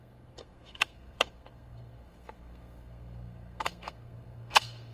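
Sharp metallic clicks and clacks from an IWI Tavor bullpup rifle being handled and loaded. There are three clicks about a second in, two more just before four seconds, and a single louder clack near the end.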